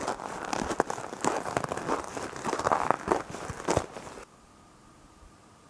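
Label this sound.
footsteps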